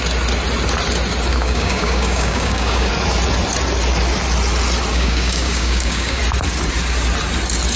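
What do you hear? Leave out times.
Märklin HO model passenger train running on its track: a steady whirring rush of small wheels and motor.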